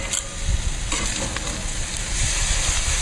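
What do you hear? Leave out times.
Scored calamari pieces sizzling steadily on hot grill grates.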